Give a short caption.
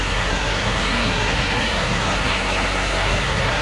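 Thaco Forland truck's diesel engine running steadily while it pulls a heavy load of acacia logs over a soft dirt track.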